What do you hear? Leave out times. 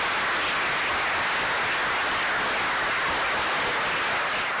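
Audience applauding, loud and steady.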